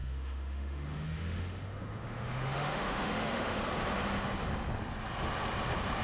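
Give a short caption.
Subaru FA24 2.4-litre turbocharged flat-four under hard acceleration, heard from outside at the rear bumper.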